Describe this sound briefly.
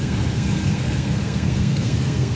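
Stagecoach bus 21257 under way, heard from inside the cabin: a steady low rumble of engine and road, with faint whines that drift up and down in pitch and a few light knocks.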